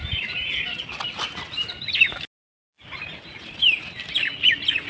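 Birds chirping and calling outdoors, with a few light clicks. The sound drops out completely for about half a second near the middle.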